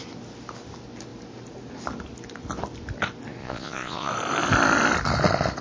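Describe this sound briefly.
Pug growling to guard its toy chew bone from a hand reaching near it.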